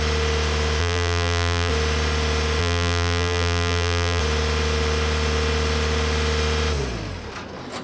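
Skid steer loader's engine idling steadily, then shut off about seven seconds in, its pitch dropping as it winds down. A couple of short clicks follow.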